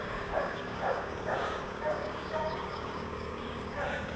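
Rural outdoor sounds: an animal calling in short repeated calls, about two a second, over a steady high drone and quick trains of chirps from insects.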